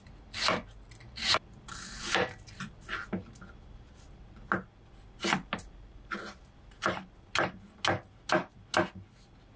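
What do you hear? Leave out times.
Kitchen knife cutting peeled winter melon on a wooden cutting board.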